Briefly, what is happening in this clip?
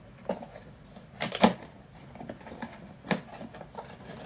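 Funko Mystery Minis cardboard blind box and its foil bag being handled and opened: scattered crinkling and rustling.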